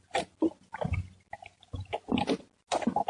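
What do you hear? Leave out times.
Irregular soft knocks, taps and rustles of a fishing handline being hauled and handled by hand against a small wooden boat's hull.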